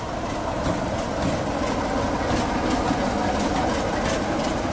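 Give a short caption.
BR Class 33 'Crompton' diesel locomotive with its Sulzer eight-cylinder engine running, hauling coaches past.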